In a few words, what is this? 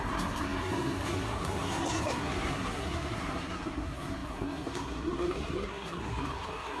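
RC boat motor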